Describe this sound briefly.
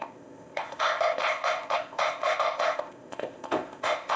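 Electric food processor chopping salsa.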